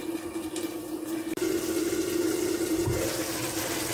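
Tomato sauce simmering in a covered clay tagine on a gas hob: faint bubbling over a steady low hum, with one soft thump about three seconds in.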